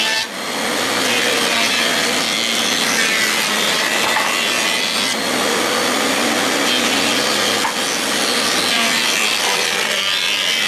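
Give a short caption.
Industrial thickness planer running with boards fed through it: a loud, continuous cutting noise of wood being planed, with short dips between boards.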